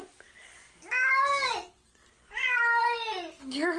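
Wet cat meowing loudly in protest at being bathed in a bathtub. Two long drawn-out meows, each rising then falling in pitch, and a third beginning near the end.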